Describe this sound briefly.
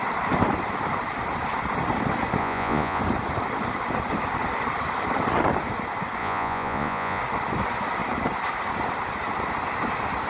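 Steady running noise of a passenger train in motion: an even rumble and rush that holds level throughout.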